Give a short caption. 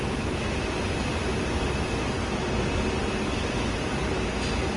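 R142 subway train running between stations: a steady rumble of wheels on rail and running gear.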